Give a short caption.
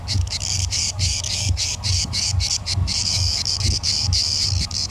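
Cicada singing.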